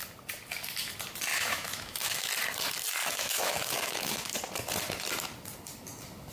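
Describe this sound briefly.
A shiny trading-card pack wrapper being crinkled and opened by hand.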